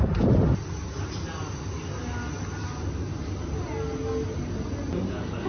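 Loud low wind rumble on the microphone for under a second. It cuts suddenly to quieter bar-room background: faint chatter of voices and a thin, steady high whine.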